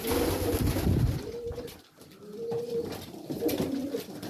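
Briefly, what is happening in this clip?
Domestic pigeons cooing, many rising-and-falling coos overlapping one another in a small loft.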